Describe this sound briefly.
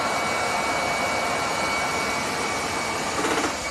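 ILIFE Shinebot W450 robot mop running.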